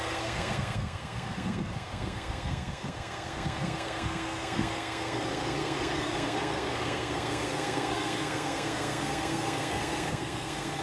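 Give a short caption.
Diesel railcar running, with a steady engine drone over the rumble of the wheels.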